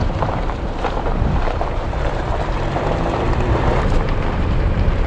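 Wind blowing on the microphone over the steady running noise of a diesel camper vehicle driving along a gravel road.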